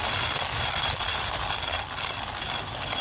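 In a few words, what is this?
coffee grinder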